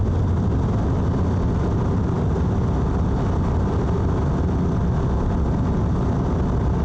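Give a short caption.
Light single-engine propeller aircraft in cruise flight, heard from inside the cockpit: the engine and propeller run steadily, with airflow noise, loud and unchanging throughout.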